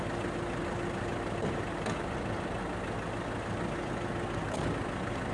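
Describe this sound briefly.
Truck engine running steadily to drive the hydraulics of a truck-mounted folding-boom aerial work platform as the boom moves. A few sharp knocks or clicks sound.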